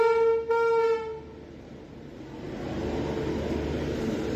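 Train horn sounding two short blasts back to back at one steady pitch, then stopping. After a brief lull, the steady rumble of the train running.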